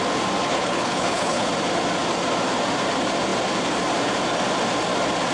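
Vintage IRT Lo-V subway cars rolling past along a station platform: a steady, loud rumble of wheels on rail with a faint steady whine above it.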